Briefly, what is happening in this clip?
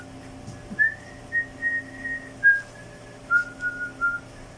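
A person whistling a slow tune.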